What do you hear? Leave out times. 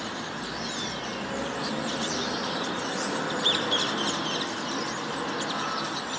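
A faint, continuous chorus of many birds chirping and calling at once, over a steady background hiss.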